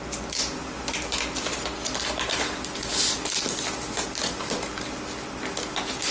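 Plastic parts bag crinkling and crackling irregularly as it is handled and opened by hand.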